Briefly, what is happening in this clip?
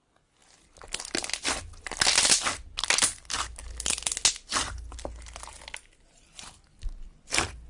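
Thick cream-coloured slime with small beads mixed in, pressed and squeezed by hand, crackling and crunching in quick irregular bursts.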